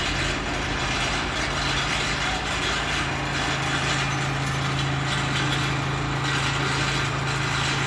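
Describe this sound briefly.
Piling rig driving a steel pile liner, running steadily with a constant low hum and a continuous fine mechanical rattle.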